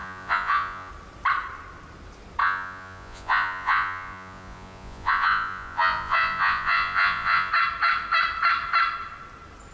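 Hen turkey calling, most likely a hunter working a turkey call. Sharp, scattered cutting notes come first, then a steady run of about a dozen yelps at some four a second, which stops near the end.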